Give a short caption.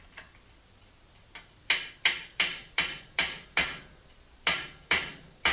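Hammer tapping to drive a sealed cartridge bearing into the press-fit shell of a Gary Fisher Evolution bottom bracket.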